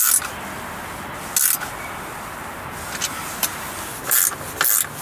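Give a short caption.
Steel bolts being fitted through a bike rack's metal mounting bracket and their nuts threaded on by hand.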